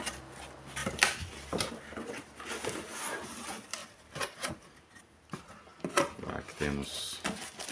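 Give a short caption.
Cardboard box and styrofoam packing being handled as the box is opened.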